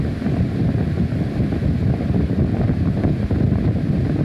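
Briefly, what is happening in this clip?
Steady, loud low rumbling noise, like wind buffeting a microphone.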